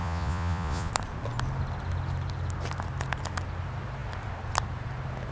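Footsteps on an asphalt parking lot, a few irregular steps, over a steady low rumble.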